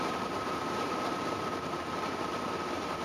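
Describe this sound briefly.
A ferry's engines running steadily under way, a constant drone with a steady high whine over the churn of the wake.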